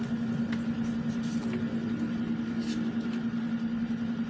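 Steady hum of a window-type air conditioner running, with soft rustling as the paper pages of an instruction manual are handled.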